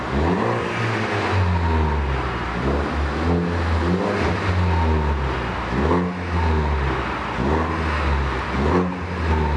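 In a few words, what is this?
car engine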